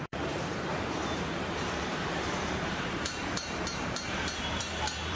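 Knife chopping a tomato on a flat iron tava griddle: quick sharp clicks of the blade striking the griddle, about three a second, starting a little past halfway. Under them is a steady background rumble.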